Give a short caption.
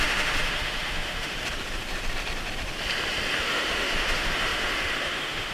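Wind buffeting the camera microphone with a low rumble, over the hiss of surf washing up the beach, cutting in suddenly after a brief silence.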